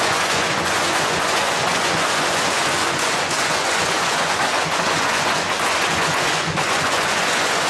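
A long string of firecrackers going off in a continuous rapid crackle of bangs.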